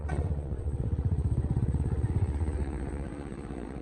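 Motorcycle engine running with an even, rapid pulsing beat that swells louder and then eases off. A single sharp click comes just after the start.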